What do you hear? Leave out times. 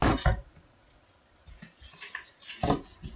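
A deck of oracle cards being shuffled by hand.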